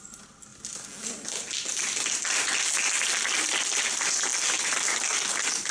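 Audience applauding, building up over the first couple of seconds and stopping abruptly at the end.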